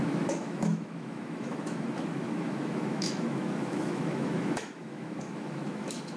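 Light clicks and taps of small metal mounting screws and a 3.5-inch hard drive being handled. The sharpest comes about half a second in and another about four and a half seconds in, over a steady hum.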